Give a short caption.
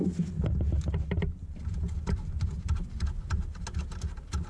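Gloved hand working at the EGR valve of a 2.0 CDTI diesel engine in a cramped engine bay.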